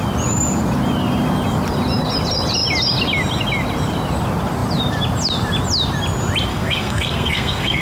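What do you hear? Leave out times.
Several songbirds chirping and trilling in the trees, in short repeated phrases, over a steady low outdoor rush.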